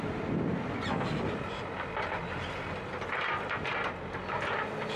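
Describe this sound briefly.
ACE DIGMAX backhoe loader's diesel engine running steadily under load as the backhoe arm digs, with sharp clanks and knocks from the bucket and linkage at intervals.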